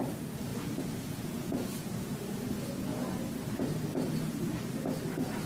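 Dry-erase marker writing on a whiteboard: faint, scattered short taps and strokes as numbers are written.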